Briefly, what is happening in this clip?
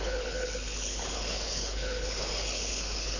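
Small electric radio-controlled cars whining as they lap the track, the high motor whine swelling and fading as each car passes.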